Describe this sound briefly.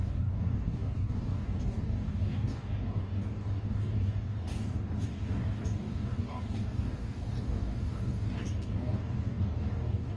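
Inside a moving city bus: a steady low engine and road rumble with light rattles.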